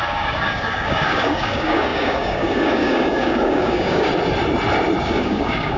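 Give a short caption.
Airbus A319-112's CFM56 turbofan engines at takeoff thrust as the jet lifts off and climbs past, a loud rushing jet noise with a whining fan tone.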